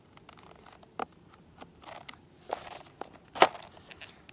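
Foam wing of a Finwing Traveler V2 RC plane being pressed onto the fuselage and its latches snapped shut: a handful of separate clicks and crackles of foam and plastic, the sharpest one about three and a half seconds in.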